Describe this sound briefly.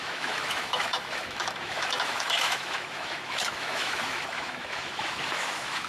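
Metal anchor chain clinking and knocking in short irregular strikes as it is handled and stowed in a sailing yacht's bow anchor locker, over a steady hiss of water and wind.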